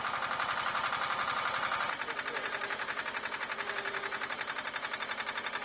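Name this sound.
engine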